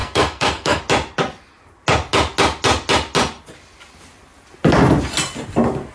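Timber being worked down by hand instead of with an electric planer: quick, sharp strokes of a hand tool on wood, about six a second, in two runs with a short pause between. A single louder knock comes about four and a half seconds in.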